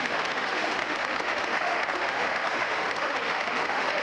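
A large audience clapping steadily, echoing in a sports hall.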